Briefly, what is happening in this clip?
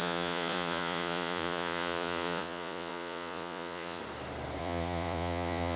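Gleaner M2 combine running steadily while it harvests corn: engine and machinery noise with a faint steady whine.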